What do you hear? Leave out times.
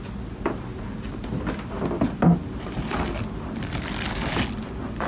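Plastic food packaging crinkling as a bagged loaf of bread and a clear plastic food container are handled, with a few light knocks.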